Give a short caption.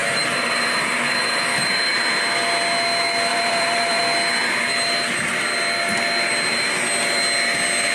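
Shark Rocket stick vacuum running steadily with a high motor whine.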